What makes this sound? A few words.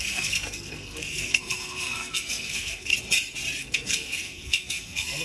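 cattle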